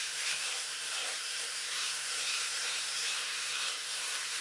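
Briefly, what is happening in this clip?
Rapid back-and-forth rubbing strokes of abrasive worked by hand over a machete's wooden handle.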